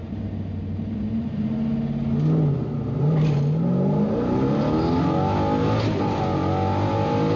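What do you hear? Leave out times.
All-aluminum 427 ZL-1 V8 running, heard from inside the car's cabin.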